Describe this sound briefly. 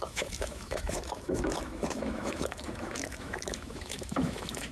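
Young foal suckling at the mare's udder.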